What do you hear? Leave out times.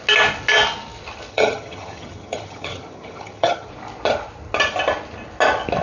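A steel spoon stirring sweet corn kernels sautéing in butter in a stainless steel pan.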